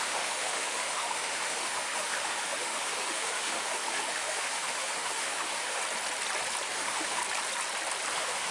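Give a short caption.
Shallow rocky brook running over stones and small cascades: a steady rushing, splashing hiss of water.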